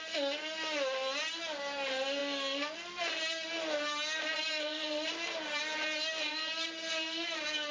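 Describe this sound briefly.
Dremel rotary tool running with a drill bit as it bores a Robart hinge out of a wooden aileron. Its whine wavers up and down as the bit loads and frees.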